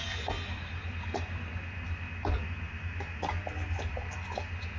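Sneakers tapping and landing on a concrete sidewalk during squat jumps and side shuffles: irregular sharp taps, the loudest about half a second and two and a half seconds in, with a quicker run of lighter steps a little later, over a steady low outdoor hum.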